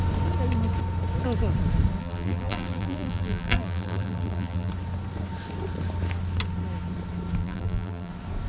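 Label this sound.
wind noise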